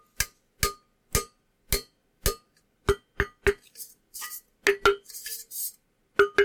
metal coffee cup clangs
me hitting a large metal coffee cup to create some loud clanging noises. this was recorded indoors at my desk.
steel, metallic, hit, impact, cup